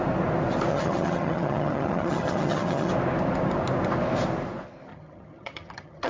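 Scratchy rustling of flour being sifted through a sieve into the bowl, which stops about four and a half seconds in. A few light clicks follow, then a sharp click as an electric hand mixer switches on near the end and starts running steadily at low speed.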